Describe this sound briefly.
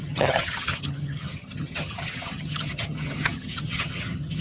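Hands squeezing and stirring soft wet mud in a plastic tub of muddy water: irregular splashing, sloshing and dripping.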